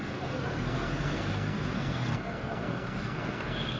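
Toyota Innova SUV running as it drives off, with steady vehicle noise and background voices.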